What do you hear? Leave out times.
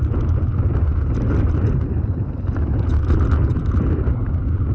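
Mountain bike ridden over a gravel and dirt track: steady wind rumble on the camera microphone, with tyres crunching on loose stones and frequent small knocks and rattles from the bike over bumps.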